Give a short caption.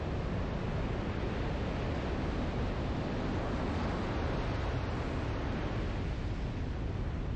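Ocean surf breaking and washing up a flat, wet sand beach as a steady rush, with wind rumbling on the microphone.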